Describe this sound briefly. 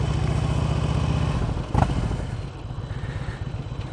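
Cruiser motorcycle engine running at low speed, a steady low rumble.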